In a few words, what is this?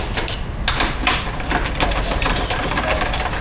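hand tool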